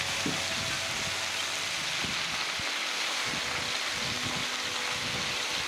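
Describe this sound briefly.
Diluted red chilli paste with water sizzling in hot oil in a nonstick pan, a steady hiss that starts suddenly as the watery paste hits the oil. A wooden spatula stirs through it.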